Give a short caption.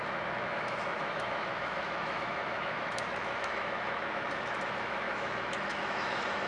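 Steady low drone of a running engine or machine, even throughout.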